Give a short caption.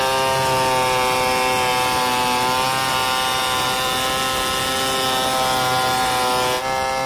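Two-stroke chainsaw held at full throttle, ripping lengthwise along a mahogany log in freehand milling, its engine note wavering slightly under load.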